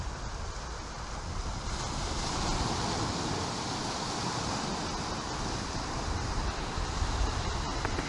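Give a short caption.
Sea surf breaking and washing over a rocky, pebbly shore.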